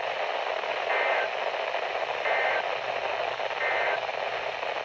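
Three short, identical warbling data bursts about 1.4 seconds apart over a steady static hiss from a Midland weather radio's speaker: the SAME end-of-message code that closes a NOAA Weather Radio severe thunderstorm warning.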